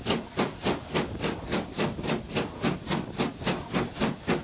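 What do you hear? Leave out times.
GWR Modified Hall 4-6-0 steam locomotive 7903 working along under steam, its two-cylinder exhaust beating in a steady, even rhythm over a constant hiss of steam.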